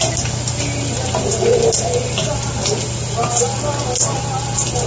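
A wooden spoon stirring in a metal saucepan, with light, irregular ticks and clicks about twice a second as it knocks and scrapes the pot; the loudest click comes a little after four seconds in.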